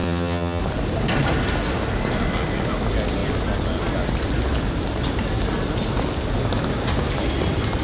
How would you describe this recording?
Atrium City Hall in The Hague. People waiting in que. Employees leaving the building. Recorded with a Zoom H2 with additional Sound Professionals SP-TFB-2 binaural microphones.